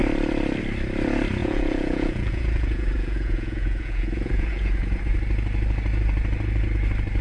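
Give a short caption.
Motorcycle engine running while riding.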